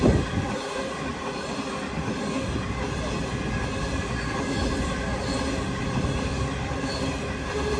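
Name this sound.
train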